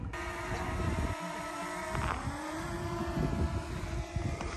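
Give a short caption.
A motor running steadily.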